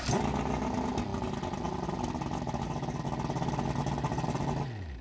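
1993 Johnson 200 HP OceanRunner V6 two-stroke outboard catching at once and running steadily for about five seconds, then shut off, its pitch dropping as it winds down near the end.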